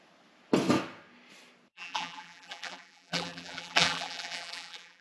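Handling noise from tools and a sheet-metal wall thimble plate being picked up and moved. A sharp knock comes just under a second in, then a few more clattering knocks and bumps near the middle.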